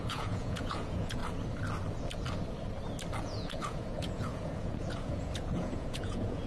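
A person chewing a bite of a peeled, sour wild plant stalk close to the microphone: irregular soft crunching clicks.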